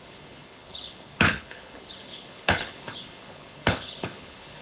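Four sharp knocks, evenly spaced a little over a second apart, with faint bird chirps in between.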